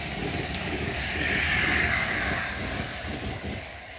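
CrossCountry HST (diesel InterCity 125) passing at speed, a continuous rush of power-car engine and coaches running over the rails. The noise swells about two seconds in, then fades as the train draws away.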